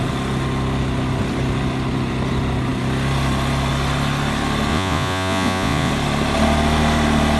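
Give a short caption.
CFMOTO CForce 600 ATV's single-cylinder, liquid-cooled engine running steadily under way.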